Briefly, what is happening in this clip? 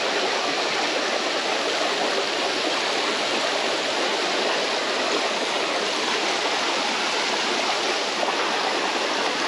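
Water running through a small ditch, a loud, steady, even rush.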